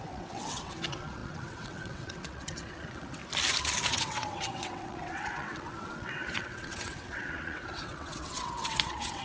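Emergency vehicle siren wailing faintly, its pitch rising and falling slowly in cycles of about five seconds. A short rustling burst about three seconds in.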